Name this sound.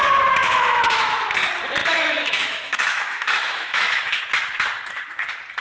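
kiai shout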